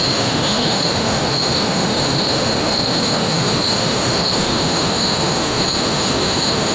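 Tropical forest insects: a steady high-pitched drone with short chirps repeating irregularly, over the even rush of a river.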